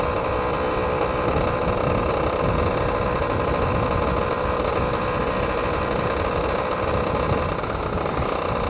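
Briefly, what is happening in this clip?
Yamaha F1ZR's 110 cc single-cylinder two-stroke engine running at a steady pitch while riding at cruising speed, heard from the bike with wind rumbling on the microphone.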